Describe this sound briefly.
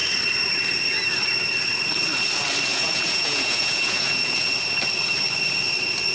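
Steady tropical forest ambience: a continuous high-pitched insect drone held on two unchanging pitches over a low even hiss.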